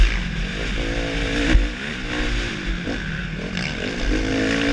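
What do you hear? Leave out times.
Suzuki motocross bike's engine heard from the rider's helmet, its pitch climbing and dropping several times as it is revved hard and eased off along a dirt track. There is a low rumble of wind on the microphone and a few sharp knocks from bumps in the ruts.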